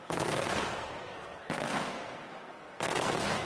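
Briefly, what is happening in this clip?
Aerial fireworks bursting in a steady sequence.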